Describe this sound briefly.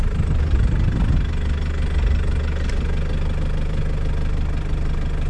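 Toyota Land Cruiser 4x4's engine running as it drives slowly along a dirt track.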